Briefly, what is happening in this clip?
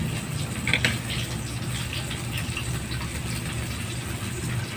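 Flour-coated fish frying in hot cooking oil in a steel wok: a steady sizzle.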